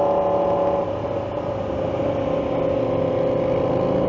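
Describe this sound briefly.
Sportbike engine, the Yamaha R1's inline-four, heard from the riding position while riding in traffic.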